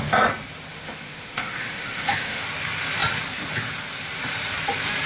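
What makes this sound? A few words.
stir-frying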